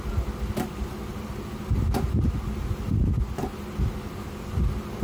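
Kitchen knife cutting bird's eye chilies on a plastic cutting board: irregular dull knocks of the blade through the chilies onto the board, with about four sharper clicks among them.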